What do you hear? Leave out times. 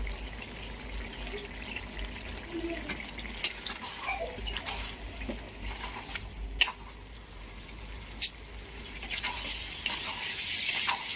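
Chicken and masala cooking in a steel kadai: a steady hiss, broken by scattered sharp clinks of a metal spoon against the pan.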